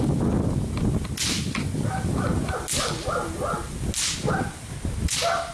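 A whip cracking four times, about once every second and a half, as an agitator works a Dutch shepherd. From about one and a half seconds in, the dog answers with quick runs of short barks.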